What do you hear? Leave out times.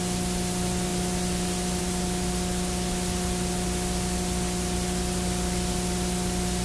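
Steady hiss and a low electrical hum from a blank stretch of analogue videotape, with no programme sound.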